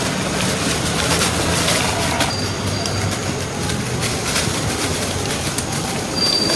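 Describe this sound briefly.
Dry leaf litter crackling and rustling under macaques moving and handling leaves on the forest floor, with two brief high whistles in the background.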